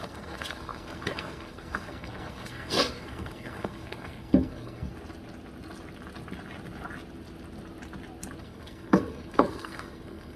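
Crumbled pecan and vegetable mixture cooking softly in a steel skillet while a wooden spoon stirs and scrapes through it, with a few light knocks of the spoon against the pan.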